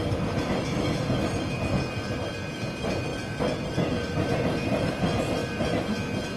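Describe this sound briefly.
Melbourne suburban electric train moving off and drawing away: a steady electric whine from the traction equipment over the rumble and knock of wheels on the rails, slowly fading as it recedes.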